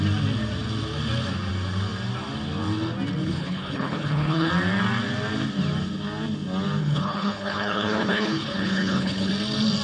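Engines of several demolition-derby cars revving, their pitch rising and falling as they accelerate around the dirt arena.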